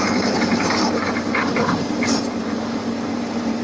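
Merz Servidor electric shoe cleaner running, its motor and spinning brush ring giving a low steady hum. Rustling and scratching in the first couple of seconds as a leather shoe is drawn out of the brush ring and handled.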